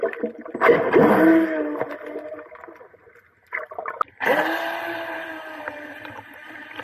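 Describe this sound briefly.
UDIRC UDI005 RC speed boat's brushless motor whining in short runs over water splashing.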